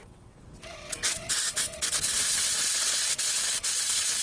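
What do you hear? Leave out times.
Campbell Hausfeld MIG+Flux 80 wire welder laying a bead on exhaust pipe with gasless flux-core wire at a lowered heat setting.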